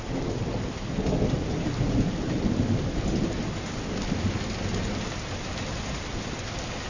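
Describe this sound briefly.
Steady heavy rain hissing on surfaces, with low rolls of thunder rumbling under it that swell and fade several times.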